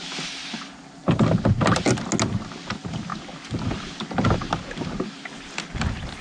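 Knocks and clatter of gear being handled aboard a kayak. A burst of loud, sharp knocks comes about a second in, followed by softer scattered thumps.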